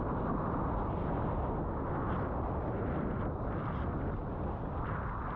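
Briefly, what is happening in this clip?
Water sloshing and splashing as a surfer paddles a surfboard, arms stroking through the water, with wind buffeting the microphone.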